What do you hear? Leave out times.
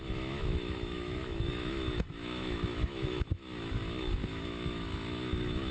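Dirt bike engine heard from on board, its pitch rising and falling over and over as the rider works the throttle and shifts gears along a rough trail. Occasional sharp knocks and rattles are heard over the engine.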